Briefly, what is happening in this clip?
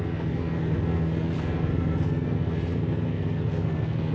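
Sea-Doo personal watercraft engine running steadily under way.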